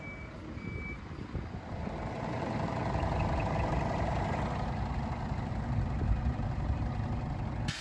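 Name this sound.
truck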